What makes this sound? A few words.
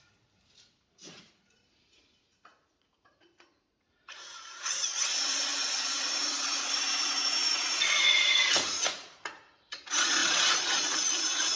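drill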